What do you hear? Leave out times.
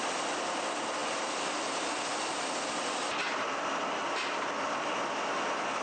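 Engine-room machinery of the Belgian Navy frigate Wielingen (F910) running: a loud, steady, dense mechanical noise that holds level throughout.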